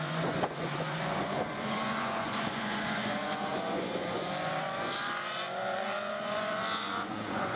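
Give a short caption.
Race car engines on track: several overlapping engine notes rising and falling as cars run past.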